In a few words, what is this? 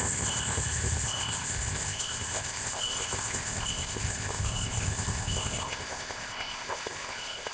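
mortar and pestle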